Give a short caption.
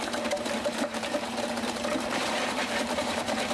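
A small engine or motor running steadily.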